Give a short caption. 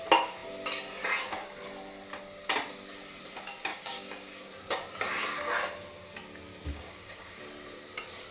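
Spatula stirring and scraping marinated mutton in a pressure cooker.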